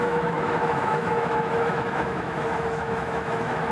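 Busan Metro Line 4 4000-series rubber-tyred train running between stations, heard from inside the car: a steady rumble of running noise with a continuous motor whine.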